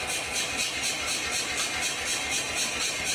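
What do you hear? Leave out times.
Self-contained air power hammer left running, chuffing with a quick, even beat.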